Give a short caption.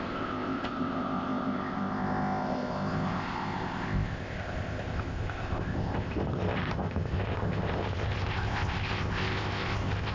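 Wind rushing over the microphone of a Zero FXE electric motorcycle as it picks up speed, over road rumble.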